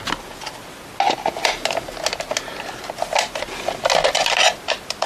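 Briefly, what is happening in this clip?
Screwdriver turning the small screws in a 1992 Playskool Teddy Ruxpin's hard plastic head shell. Irregular clicks, scrapes and creaks of plastic being handled.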